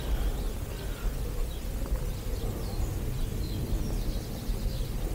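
Songbirds of the dawn chorus, heard as scattered faint chirps, over a steady low rumble of wind buffeting the microphone.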